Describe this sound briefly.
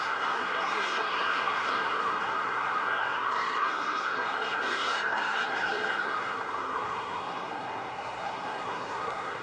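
UK emergency vehicle siren.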